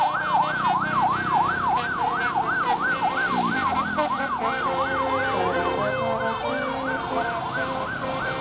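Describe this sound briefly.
A siren sound in a fast yelp.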